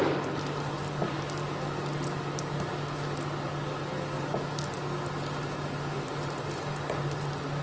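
A spoon stirring thick, lumpy batter in a ceramic bowl: soft wet squishing, with a few light clicks of the spoon against the bowl, the sharpest just after the start and near the end. A steady low hum runs underneath.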